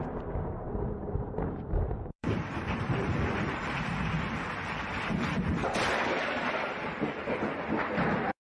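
Thunder from a close lightning strike rumbling and fading. After a cut, a thunderstorm's steady noise of rain and wind follows, with a louder burst of thunder about five and a half seconds in.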